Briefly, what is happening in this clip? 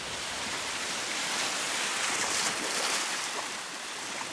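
A wave washing in over a flat rock shore platform.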